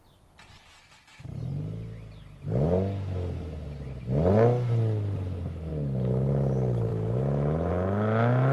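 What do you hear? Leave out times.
2015 Subaru WRX's turbocharged 2.0-litre flat-four running through a COBB stainless steel 3-inch turbo-back exhaust.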